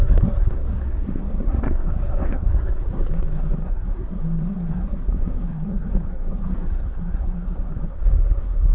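Irisbus Crossway LE low-entry city bus running, a heavy low rumble with a steady hum through the middle of the stretch.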